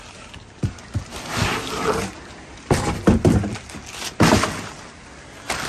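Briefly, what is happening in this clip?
Cardboard box and plastic-wrapped rubber cargo liner panels being handled: the packed roll is slid out of the box and the panels set down on a concrete floor, giving a run of knocks, scrapes and plastic rustles.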